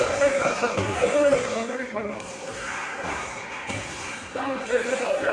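Voices in a reverberant hall, broken by several heavy thuds, roughly one a second.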